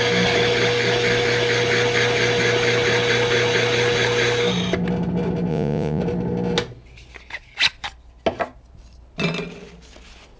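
Powered graver sharpener with a square high-speed-steel graver held in a steel geometry block against its spinning 1200-grit disk: a steady grinding hiss over a motor hum, the final polishing pass on the slimmed side. The grinding ends about six and a half seconds in, followed by a few light clicks and knocks as the block and graver are handled.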